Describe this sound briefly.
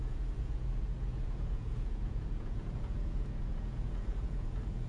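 Engine of a loaded Ford F800 grain truck running steadily as it drives, heard from inside the cab.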